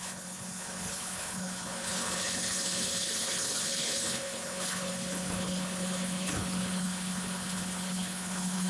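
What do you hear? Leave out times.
CNC milling machine cutting a cast metal turbo swirl adapter under coolant spray.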